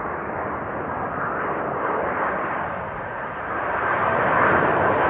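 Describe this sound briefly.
Jet airliner on final approach passing close overhead: a steady engine rush that grows louder as it nears, with a rising hiss on top.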